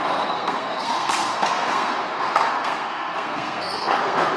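A one-wall handball and paddleball rally: the ball smacks repeatedly off paddle, gloved hands, wall and floor, with short high sneaker squeaks on the court. The hits echo in a large hall.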